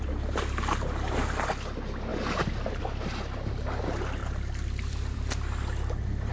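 Excavator engine running with a steady low drone, over water trickling and splashing as the stream drains through the broken-out beaver dam.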